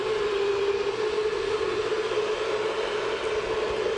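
Bullet-style personal blender running steadily, pureeing cucumber, green apple, orange and leafy greens into a smooth juice. Its motor makes a loud, even hum at one steady pitch, with no change in speed.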